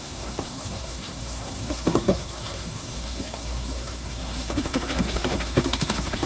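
Lidded plastic container being shaken hard, the food inside rattling and thumping against its walls in a quick run of knocks from about four seconds in, with a few knocks about one and a half seconds in, over a steady hiss. It is pork chops being shaken to coat them in flour.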